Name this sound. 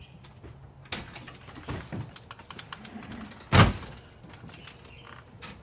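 door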